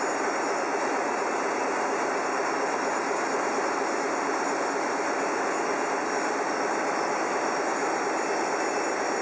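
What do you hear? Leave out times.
Large ship's diesel engines running in the engine room: a loud, steady mechanical noise with no pauses or changes.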